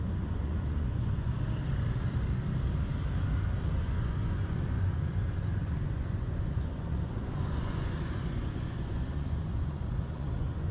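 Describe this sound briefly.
Road traffic on a bridge.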